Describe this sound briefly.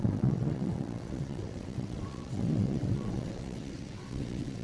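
Steady rain falling.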